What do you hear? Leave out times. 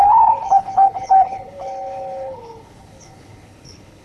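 Zebra dove (perkutut) cooing over and over.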